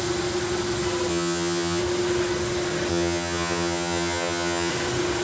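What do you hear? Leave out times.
FMT CNC router line boring a row of holes in a plywood closet panel: the spindle's steady hum over the rush of the dust collection.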